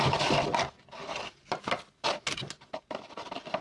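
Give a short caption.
Handling noise from fingerboard trucks and their packaging.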